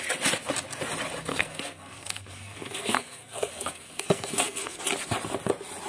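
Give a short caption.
Scissors snipping packing tape on a cardboard parcel, and the cardboard and tape crackling and rustling as the wrapping is pulled open, in many irregular sharp clicks.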